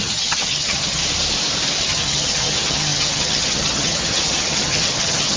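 Shower water spraying: a steady, even hiss of running showers. A single knock right at the start.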